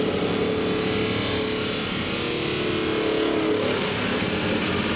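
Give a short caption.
Abrasive wheel of a Fox 2C swing frame cut-off machine grinding through a heavy metal casting: a continuous harsh grinding hiss with a steady tone underneath.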